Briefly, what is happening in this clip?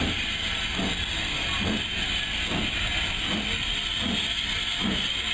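Small steam tank locomotive moving slowly under steam with its cylinder drain cocks open.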